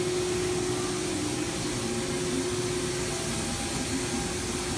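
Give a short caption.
Steady whirring noise of running machinery and fans.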